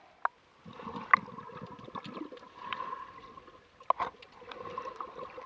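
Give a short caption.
Sea water sloshing and gurgling around a camera held at and under the surface among kelp, muffled, with scattered sharp clicks and knocks.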